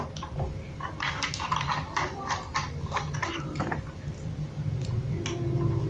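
Plastic clicks and rattles from a toy helicopter being handled and a snap-on wing piece pulled off. There is a quick run of clicks about a second in, then only a few scattered ones.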